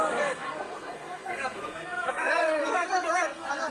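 Chatter of several people talking and calling out over one another, with the loudest burst of voices in the second half.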